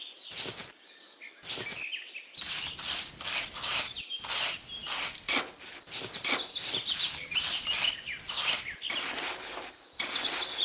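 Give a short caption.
Birds chirping.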